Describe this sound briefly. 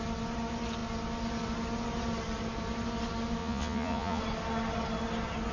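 A steady low hum with several overtones, unchanging in pitch, over a faint low rumble.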